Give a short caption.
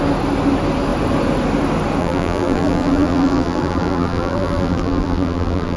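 Northern diesel multiple unit's engines running steadily at the platform, a constant low hum over a rumbling background.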